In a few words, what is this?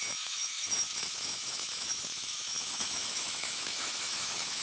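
angle grinder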